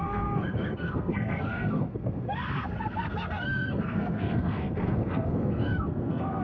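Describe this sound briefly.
Roller coaster ride heard from the seat: loud wind rushing over the microphone as the train runs at speed through a loop, with riders yelling and screaming over it, ending in one long held cry.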